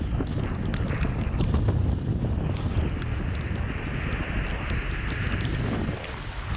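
Wind buffeting the microphone during a fast downhill slide on snow, a steady heavy rumble. Over it, the hiss of sliding on packed snow, stronger in the second half.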